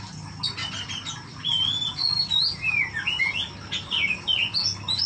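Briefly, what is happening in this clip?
Caged oriental magpie-robin singing actively: a fast, varied string of short whistles and chirps.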